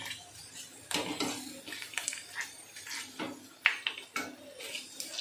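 Puris frying in hot oil in a kadai, a faint steady sizzle, with a utensil clinking sharply against the pan a few times.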